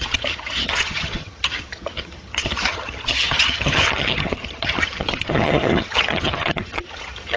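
Irregular knocks and rubbing close to the microphone, mixed with water sloshing, heaviest from about two and a half to six and a half seconds in. This is handling noise from the camera being moved on a small boat.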